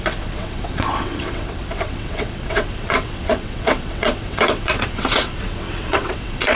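Phillips screwdriver turning a screw out of a toaster's plastic base: a string of light, irregular clicks, about two or three a second, with a few louder ones near the end.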